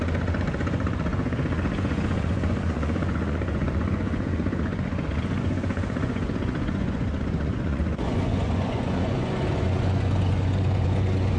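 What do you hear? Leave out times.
Barge engine running with a low, steady drone under a dense wash of noise.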